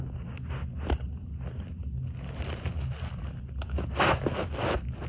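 Handling noise: fingers rubbing and scraping close to the microphone as a small diecast model car is moved about, with a sharp click about a second in, over a steady low hum.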